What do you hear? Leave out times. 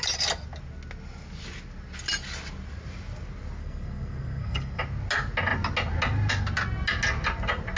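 Steel hand tools clicking and clinking against the nuts and stud of a Ford EcoSport's front stabilizer link as a ring spanner is worked on the link.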